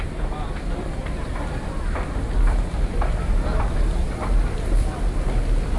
Taipei Main Station, Zhongzheng District, Taipei City - in the MRT Station
Taipei City, Taiwan, 4 November 2012